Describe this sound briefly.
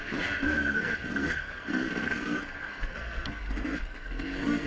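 Off-road dirt bike engine revving up and down again and again under hard riding over rough ground.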